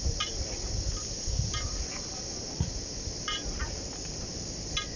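Crickets chirping in a steady high-pitched chorus, with a short chirp repeating about every second and a half over a low rumble, and a single sharp click just past the middle.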